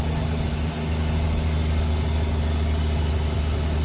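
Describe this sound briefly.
Fishing boat's engine running steadily, a low hum under a hiss of wind and water.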